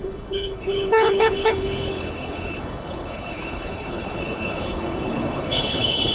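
Heavy city street traffic with engines running, punctuated by several short horn toots about half a second in and another higher-pitched horn blast near the end. A bus passes close by as the traffic noise swells.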